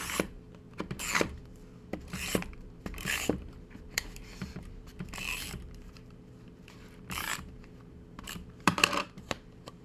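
Paper being handled: a series of short rasping rustles, about seven of them a second or two apart, the loudest near the end.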